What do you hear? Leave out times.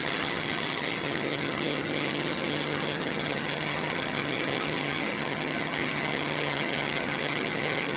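Steady hum and rush of boiler-room machinery running.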